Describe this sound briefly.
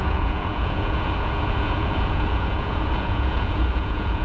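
Motorcycle riding at a steady speed: a constant engine hum over a deep road-and-wind rumble, with no change in revs.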